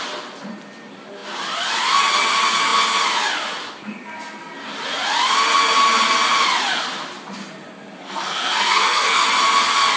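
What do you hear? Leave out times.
Vertical wall printer's print-head carriage sweeping across the wall as it prints. Each pass is a motor whine that rises in pitch, holds and falls again.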